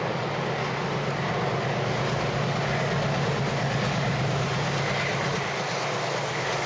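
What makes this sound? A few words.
diesel locomotive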